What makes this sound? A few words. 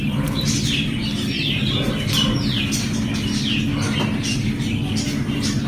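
bird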